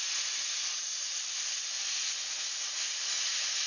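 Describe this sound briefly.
Plasma cutter cutting through the steel centre of a clutch disc.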